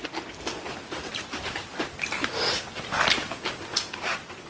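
Eating sounds: chewing, with scattered small clicks and taps and a brief louder crunchy burst a little past halfway.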